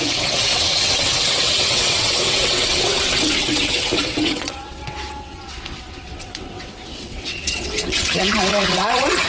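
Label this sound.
water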